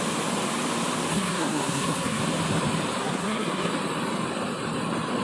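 Gas stove burner flame hissing steadily under a pressure cooker, a constant, even rushing sound.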